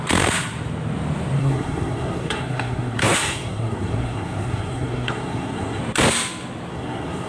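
Cordless DeWalt impact wrench hammering bolts tight in three short bursts, about three seconds apart, with a few light clicks of the socket and tool in between.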